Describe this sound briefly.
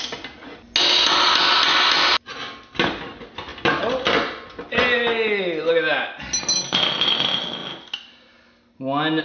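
Metal knocks and clanks as hand tools strike and work a crash-damaged suspension control arm loose from a wrecked aluminium wheel. There is a run of sharp knocks.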